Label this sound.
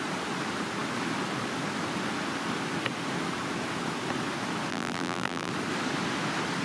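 stream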